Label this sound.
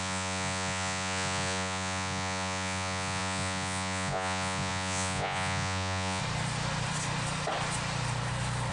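paint brush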